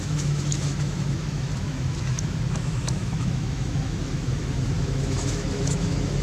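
A steady low mechanical hum, like an engine running, with a few brief faint clicks scattered through it.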